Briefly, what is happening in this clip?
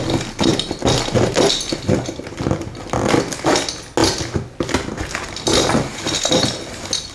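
Cardboard box being opened by hand: a small tool scraping and slitting the packing tape, the tape peeling, and the cardboard flaps rustling. The sound comes as irregular scratches and rips.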